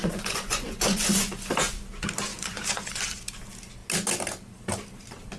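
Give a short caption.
Hands unwrapping and opening a shrink-wrapped cardboard trading-card box: irregular crinkling of plastic wrap, taps and scrapes of the cardboard, and rustling of packing paper as the card inside is lifted out.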